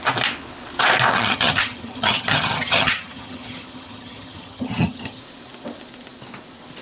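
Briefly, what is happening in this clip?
Half-frozen, slushy cola being worked out of a plastic Coca-Cola Zero bottle into a ceramic dish.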